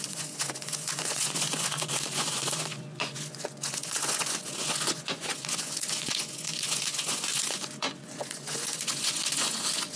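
Plastic bubble-wrap bags crinkling and rustling as they are handled and pulled off plastic slime tubs, with irregular sharp crackles throughout.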